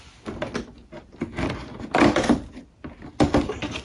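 Fingers scratching at and tearing open the cardboard door of an Alverde advent calendar: scattered scrapes and small rips, loudest a little past two seconds and again about three and a half seconds in.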